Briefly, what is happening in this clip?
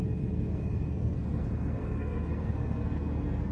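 Heavy diesel wrecker (Century 5230) engine running steadily.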